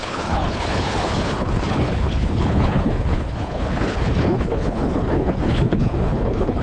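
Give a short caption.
Wind buffeting the microphone over the steady rush and slap of water past a windsurf board sailing at speed through chop.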